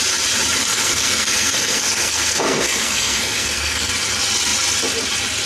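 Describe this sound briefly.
Hot water poured slowly into broken wheat roasted in ghee in a hot nonstick pan, hissing and bubbling as it hits the pan, the hiss fading gradually.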